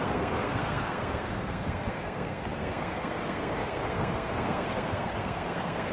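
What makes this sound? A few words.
surf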